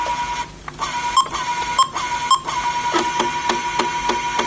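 Sony Mavica MVC-FD91's built-in 3.5-inch floppy drive running with a steady whine as it reads the disk, broken by three short loud beeps from the camera. Near the end the drive clicks about four times a second.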